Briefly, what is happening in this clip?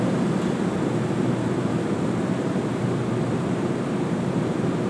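Steady, faint rushing noise with no speech, even throughout.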